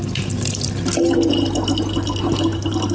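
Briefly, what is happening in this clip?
Thin stream of tap water running into a large plastic water bottle.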